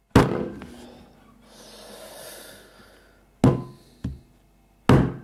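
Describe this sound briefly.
Percussion hits played as a Mickey-mousing score: five sharp strikes, each ringing briefly.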